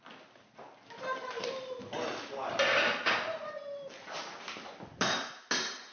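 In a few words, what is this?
hammer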